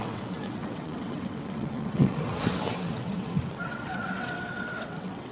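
A faint animal call held steady at one pitch for about a second, some three and a half seconds in, over a steady outdoor background. A sharp knock comes just before it, about two seconds in, followed by a brief hiss.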